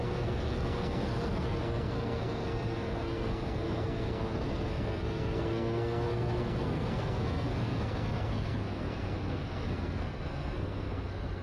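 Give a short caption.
Motorcycle engine running at a steady cruise, heavily overlaid by wind rushing over the microphone.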